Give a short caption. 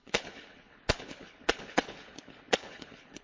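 Consumer multi-shot firework cakes firing.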